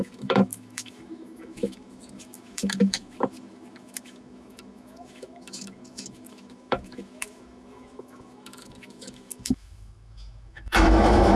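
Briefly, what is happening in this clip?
Hammer tapping a centre punch into a steel block: a loud knock.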